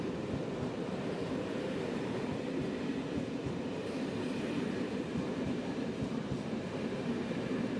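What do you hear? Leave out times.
A passenger train rolling past close by, its wheels rumbling steadily on the rails with some clacking.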